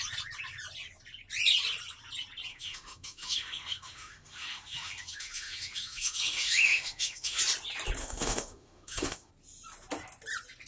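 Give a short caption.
Cockatiels chirping and calling, a busy run of short high chirps.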